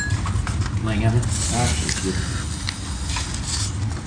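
Occasional light clinks of dishes and cutlery on a dining table, with faint voices talking in the background.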